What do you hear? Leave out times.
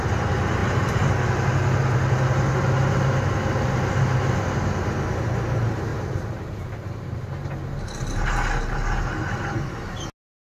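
Heavy truck's diesel engine running as the lorry drives slowly, heard from inside the cab.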